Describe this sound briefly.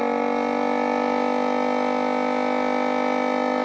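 Siren tone from a small blower sounding through a 3D-printed mini Thunderbolt 1003 siren horn.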